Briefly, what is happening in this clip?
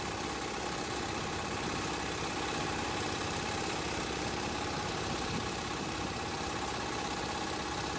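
Boat engine running steadily at an even speed.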